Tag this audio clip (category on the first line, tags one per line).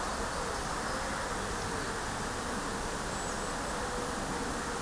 Soundscapes > Nature
nature
sound-installation
weather-data
data-to-sound
phenological-recording
natural-soundscape
alice-holt-forest
soundscape
Dendrophone
field-recording
modified-soundscape
raspberry-pi
artistic-intervention